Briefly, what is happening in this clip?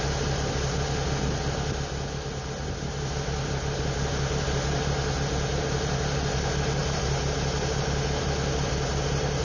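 A diesel engine drones steadily while shelled corn pours from a grain cart's auger spout into a grain trailer.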